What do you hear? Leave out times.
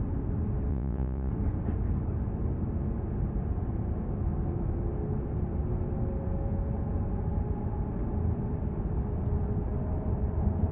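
Tohoku Shinkansen train running at speed, heard inside the passenger cabin: a steady low rumble and roar of the running train, with a faint whine slowly rising in pitch.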